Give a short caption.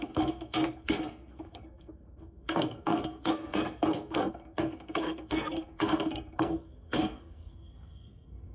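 Metal spatula knocking and scraping against a metal wok as noodles are tossed and stir-fried.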